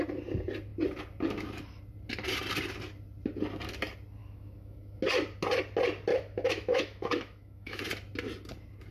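Kitchen utensils clinking against cookware. About five seconds in comes a quick run of sharp clinks, roughly four a second, and a little under two and a half seconds in there is a short scrape.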